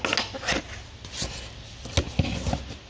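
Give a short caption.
Hands handling Magic: The Gathering cards and a foil booster pack on a table: scattered light taps and clicks.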